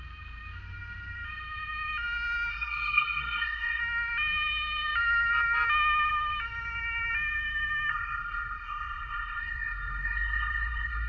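Ambulance two-tone siren (German Martinshorn) alternating between a high and a low tone about every three quarters of a second, growing louder and loudest about halfway through as the ambulance crosses ahead, then easing off slightly. A low rumble runs underneath.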